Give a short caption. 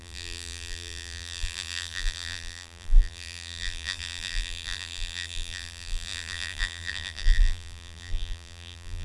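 Aerosol spray paint can hissing in long bursts against a train car's metal side, with short breaks between passes.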